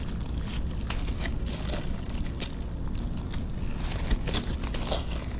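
Bingsu-bead slime layered on fine sand slime being stretched, folded and kneaded by hand, giving faint, irregular crackles and crinkles.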